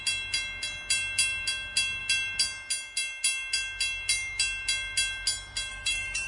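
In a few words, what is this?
crossing bell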